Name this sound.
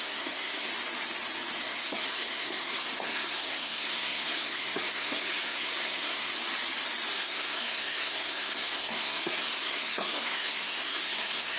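frying pan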